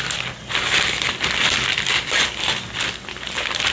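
Crinkly silver gift wrap rustling and crackling in the hands as a wrapped book is pulled out of it, in an irregular run of crinkles with a few sharper crackles.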